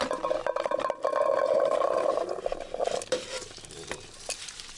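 Small red huckleberries poured from a plastic container into a metal camping pot, making a fast clatter of many little hits with the pot ringing under them. It lasts about three seconds, then dies away.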